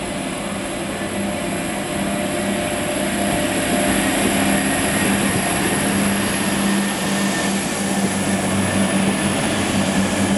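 Class 175 diesel multiple unit pulling away, its underfloor diesel engines running steadily under power with a high-pitched whine above them; the sound grows louder about three and a half seconds in as the train accelerates.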